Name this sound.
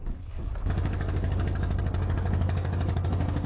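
boat engine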